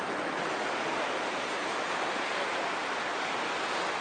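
Steady wash of sea surf on the beach, an even hiss with no single wave breaking out above it.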